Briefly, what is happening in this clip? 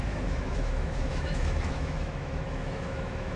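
Scania K280UB bus's five-cylinder diesel engine and ZF Ecolife automatic gearbox running steadily while the bus drives along, heard from inside the passenger cabin; the bus is described as unhealthy sounding.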